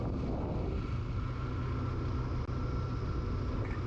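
Bajaj Pulsar NS200's single-cylinder engine running steadily while the motorcycle is ridden at road speed, heard from the rider's position. A thin, steady high whine sits over it from about half a second in.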